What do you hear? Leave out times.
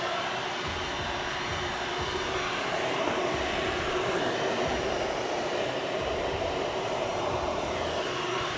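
Miele Triflex HX1 cordless vacuum running in handheld mode with a crevice nozzle, sucking up spilled grounds: a steady motor whine over rushing air.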